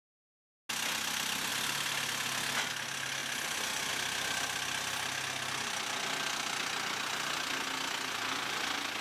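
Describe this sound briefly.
Forklift engine running steadily as it tows a boat trailer.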